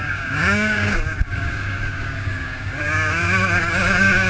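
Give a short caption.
Motocross dirt bike engine heard from a helmet camera, revving up and easing off again and again as the rider accelerates, shifts and slows for turns.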